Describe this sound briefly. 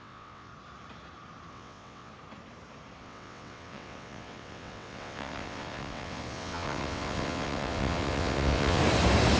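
EF510 electric freight locomotive hauling a container train at speed: its rumble grows steadily louder as it approaches.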